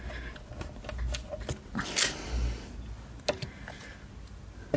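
Paper and stamping supplies being handled on a craft table: rustling with small clicks and one sharp click a little before halfway, then a run of quick light knocks, about four a second, near the end.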